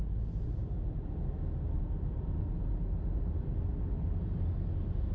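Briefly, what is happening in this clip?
Car driving slowly, heard from inside the cabin.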